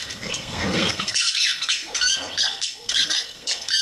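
Dog chewing a squeaky toy ball, giving a quick run of short, high squeaks, about three a second, from about one and a half seconds in.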